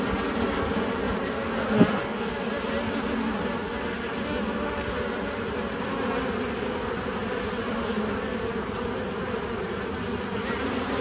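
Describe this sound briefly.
Honey bees buzzing at the entrance of a nucleus hive: a steady, wavering hum of many wings as bees fly in and out.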